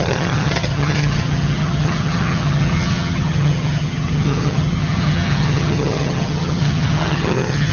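Several mini dirt bikes racing past close by one after another, each engine revving up and then falling in pitch as it goes by, over the steady drone of more bikes coming behind.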